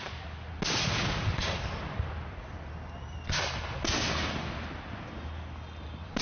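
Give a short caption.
Aerial fireworks shells bursting.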